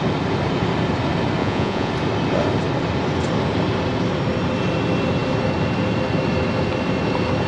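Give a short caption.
Steady rush of airflow and turbofan noise inside the cockpit of an Embraer Phenom 100 light jet on approach, with two Pratt & Whitney PW617F engines.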